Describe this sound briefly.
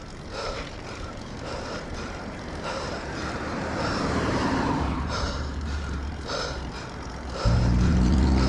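Wind rushing over a cyclist's action camera during a road ride.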